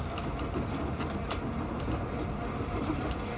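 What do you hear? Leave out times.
Manx Electric Railway tram running along its track, heard from on board.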